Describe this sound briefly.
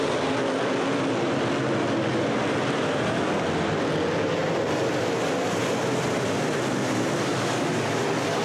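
A pack of UMP dirt modified race cars running laps on a dirt oval: many V8 engines blending into one dense, steady engine noise, its pitch wavering up and down as the cars circle.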